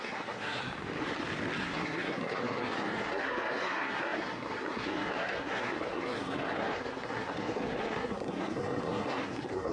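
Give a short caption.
Steady rushing noise of skiing downhill: skis sliding and scraping over packed snow, with wind on the microphone.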